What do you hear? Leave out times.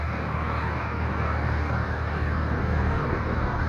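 Outboard motor on an inflatable boat running steadily under way, a constant low drone over the rush of water along the hull.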